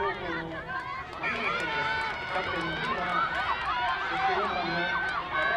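Many high-pitched voices shouting and calling over one another, getting louder and busier about a second in.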